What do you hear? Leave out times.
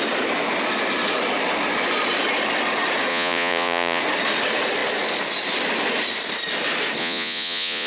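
Freight cars rolling past close by: a loud, steady rush and clatter of steel wheels on rail.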